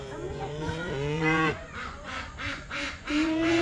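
Highland calf mooing: two long, drawn-out moos, the second starting about three seconds in, with a few short low calls between.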